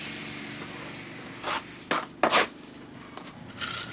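Hand tool scraping over freshly applied mineral scraped render (krabpleister) while details are finished by hand: a steady hiss, then three short scraping strokes about two seconds in, the last the loudest.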